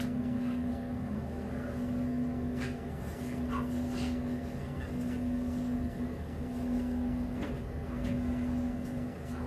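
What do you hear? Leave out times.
Standing tram's onboard equipment humming.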